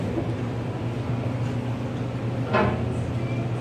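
A steady low room hum with faint background sounds, and one brief sharp sound a little under three seconds in.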